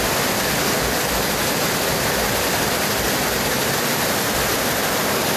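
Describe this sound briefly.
Waterfall water rushing and splashing steadily down stepped rock terraces.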